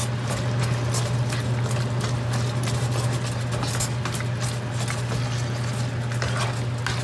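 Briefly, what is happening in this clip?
A spatula stirring and breaking up browning ground beef with onions and green bell peppers in a skillet, with scattered scrapes and clicks of the spatula against the pan. A steady low hum runs underneath.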